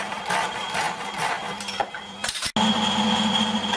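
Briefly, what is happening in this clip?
Power hacksaw cutting through a mild-steel bar with even, rhythmic strokes. After a cut, a metal lathe runs steadily while turning the steel axle bar down to diameter.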